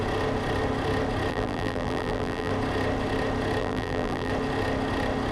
Poznan, Jezyce district, at the office, bathroom - electric heater
turning on the ventilator of an old portable electric heater